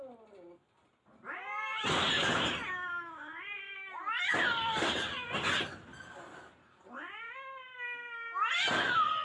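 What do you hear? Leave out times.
Two cats threatening each other.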